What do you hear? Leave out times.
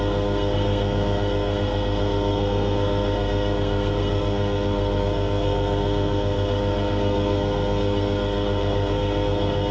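Alisport Silent-in self-launching motorglider's engine running at a constant power setting, a steady drone with a strong low hum that does not change pitch, heard inside the cockpit.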